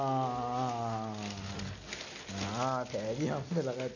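A man's voice holding one long drawn-out vowel for about two seconds, then a shorter rising call followed by chatter.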